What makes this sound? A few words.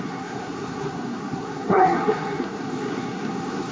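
dog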